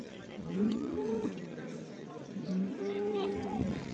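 Bull lowing in two long, drawn-out calls during a head-to-head fight between two bulls.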